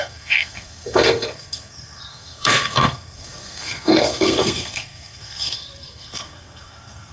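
Scattered clinks and knocks of a metal slotted spoon and utensils against a kadhai and a steel stove top, as a fried cutlet is lifted out and set down. The sharpest knock comes about two and a half seconds in.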